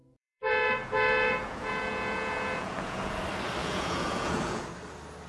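Bowed strings fade out, and after a brief silence a car horn honks twice, then sounds again for about another second over traffic noise. The traffic noise swells and then drops away about four and a half seconds in.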